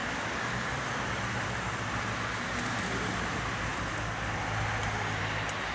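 Distant diesel railcar's engine droning steadily as it approaches, over a steady hiss, with a few faint high ticks.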